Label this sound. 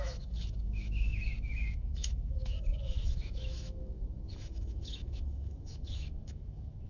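pruning shears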